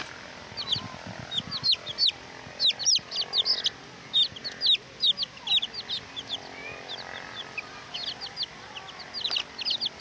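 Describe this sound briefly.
Young chicks peeping: many short, high, falling cheeps in quick runs.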